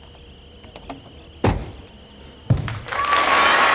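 Two heavy thumps about a second apart from a gymnast's balance-beam dismount, the second being the landing on the mat. The audience then breaks into loud applause.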